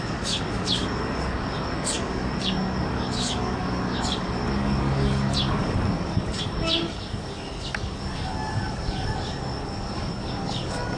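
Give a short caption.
Sparrows chirping.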